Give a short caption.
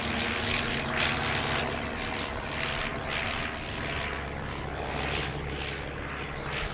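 Royal Aircraft Factory B.E.2c biplane's engine and propeller running steadily as it takes its run across the grass and lifts off, growing gradually quieter.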